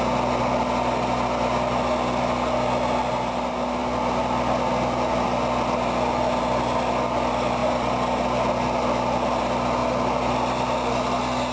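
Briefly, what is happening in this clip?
Spray-injection pothole-patching machine running with a steady, unchanging drone, its engine and air blower driving crushed stone and bitumen emulsion out through the hand-held nozzle.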